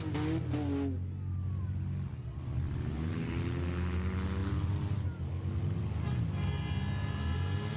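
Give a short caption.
Several demolition derby cars' engines running loudly.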